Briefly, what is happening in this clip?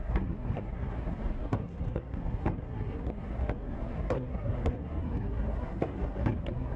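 Aerial firework shells bursting in a finale barrage.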